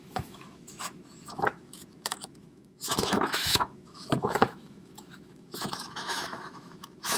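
Hardcover picture book being picked up, opened and its paper pages turned: rustling and scraping of pages with a few light taps.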